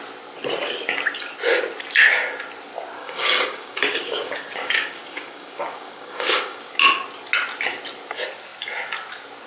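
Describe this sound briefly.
Soup being sipped and slurped from a wooden spoon, with the spoon knocking and scraping in an earthenware pot, and wet mouth sounds.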